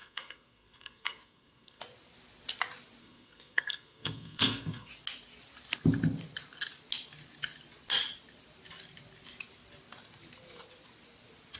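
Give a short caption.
Flat-blade screwdriver prying and scraping at a motorcycle fuel pump's crimped metal rim and plastic housing: scattered scrapes and clicks, with a few sharp snapping clicks.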